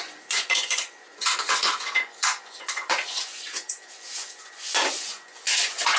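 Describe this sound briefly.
Stainless steel kitchenware being handled, lifted and set down: a series of separate metallic clinks and knocks as a Turkish double teapot and electric kettle are cleared off a stone countertop.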